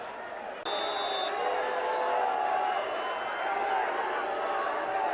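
Referee's whistle blown once, briefly, about a second in, then football stadium crowd noise with voices carrying on. A single sharp thump near the end, a ball being struck for a penalty kick.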